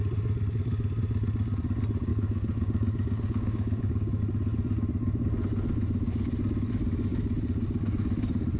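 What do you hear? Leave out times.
Dirt bike engine running at low, steady revs while riding down a dirt trail.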